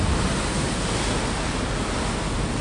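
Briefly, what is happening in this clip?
Steady rush of wind and sea water washing past a moving passenger ferry.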